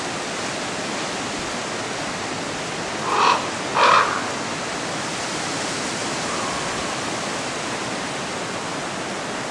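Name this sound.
crow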